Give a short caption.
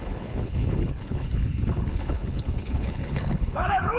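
Wind rushing over a bike-mounted action camera's microphone, with the rumble and rattle of a downhill mountain bike's tyres and frame on a dirt trail.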